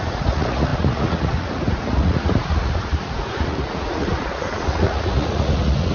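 Wind gusting across the microphone with low, uneven buffeting, over a steady wash of surf on the beach.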